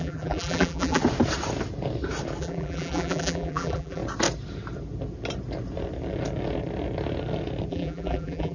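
Small winter ice-fishing rods being handled: light scraping and rustling, with a few sharp clicks about a half to one seconds in and one more near the middle.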